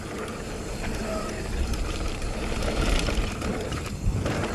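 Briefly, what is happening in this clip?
Downhill mountain bike rolling on a trail, with a steady mechanical rattle and fast clicking over a low rumble.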